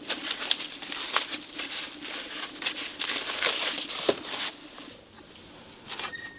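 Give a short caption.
Dry corn husks being pulled and torn off ears of corn by hand: a crackling, crinkling rustle with sharp tearing snaps.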